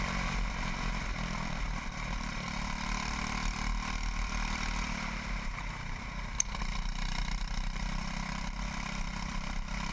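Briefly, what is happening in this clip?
Racing kart engine heard onboard, revving up and down under load.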